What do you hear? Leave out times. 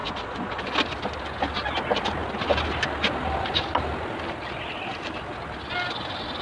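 Scattered knocks and taps against a wooden speaker box cabinet as hands work inside it.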